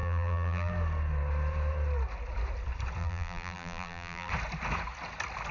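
Racing outboard motor on a small hydroplane idling with a slightly wavering pitch, then cutting off about two and a half seconds in. After that comes a quieter, rough noise with a few short knocks.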